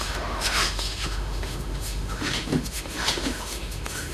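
A hand mixing dry flour powder into a sticky jaggery mixture in a bowl. Soft, irregular rubbing and scraping strokes of fingers and powder against the bowl.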